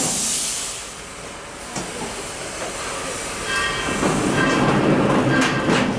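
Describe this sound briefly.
Pneumatic large-format heat press.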